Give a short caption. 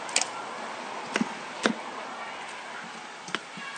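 Kitchen knife chopping through a pineapple, skin and all, and striking a wooden cutting board: about ten sharp knocks at irregular intervals.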